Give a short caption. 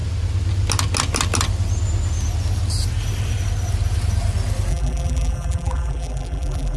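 Telegraph straight key being tapped.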